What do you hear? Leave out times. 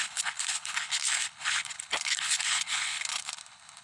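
Small twigs being broken off branches by hand: a run of crackling and rustling.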